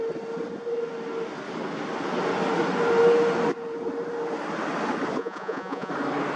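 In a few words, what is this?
horn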